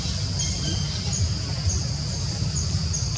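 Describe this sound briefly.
Outdoor insect ambience: a steady high-pitched insect drone.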